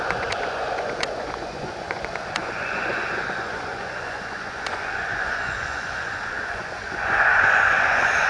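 Wind blowing across an outdoor camcorder microphone, a steady rushing noise that grows much louder about seven seconds in. A few light clicks of the camera being handled come in the first few seconds.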